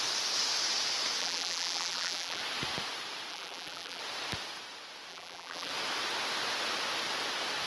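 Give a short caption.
Heavy typhoon rain and strong wind: a loud, dense, steady rush of noise.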